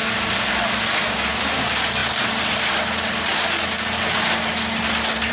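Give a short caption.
Concrete mixer pump running as its mixing drum tips to discharge.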